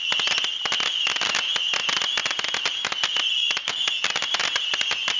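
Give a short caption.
Fireworks display: dense, continuous crackling from crackling-star effects and bursts, over a steady high-pitched whine.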